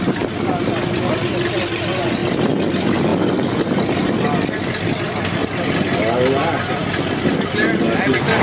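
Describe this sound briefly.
A lifted pickup truck's engine pulling hard through a mud bog pit, its pitch rising and falling over and over as the driver works the throttle.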